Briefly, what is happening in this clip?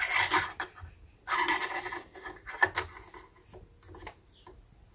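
Scraping and rubbing of hard parts as a greased trolley-handle rod and its plunger are worked by hand into the frame of a Kingsong S18 electric unicycle.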